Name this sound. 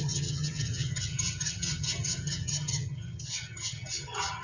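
paintbrush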